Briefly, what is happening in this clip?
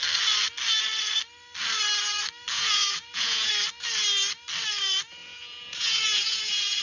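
Dremel rotary tool running at high speed, a thin bit grinding into fossil shell rock.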